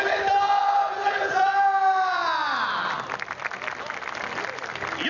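A man's loud shouted calls, one long drawn-out call falling in pitch about halfway through, followed by crowd shouting and cheering.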